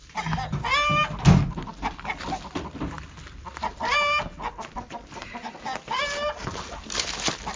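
Farm animals calling: short, wavering high calls every two to three seconds, with a heavy thump about a second in.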